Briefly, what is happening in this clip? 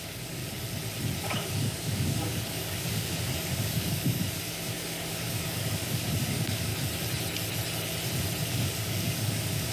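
A low, steady hum with a faint rumble beneath it.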